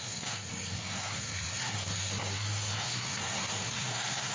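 Sprouted moth beans (matki) sizzling steadily in a frying pan as they are stirred with a spatula, with a couple of soft scrapes.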